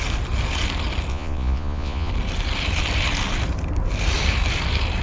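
Wind rumbling on the microphone, with a hiss that swells and fades about once a second.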